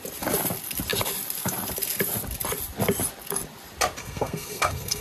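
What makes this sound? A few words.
water pouring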